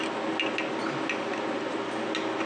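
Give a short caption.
Metal water heater elements clicking and clinking against each other as they are handled: a scattering of light, sharp knocks.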